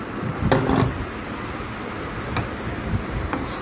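Handling noise from a computer power supply board and its sheet-metal case: a short clatter about a second in, then a few light clicks, over a steady background noise.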